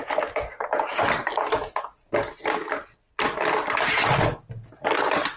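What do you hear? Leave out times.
Squid and leftover water tipped from a plastic bag into a colander in the kitchen sink.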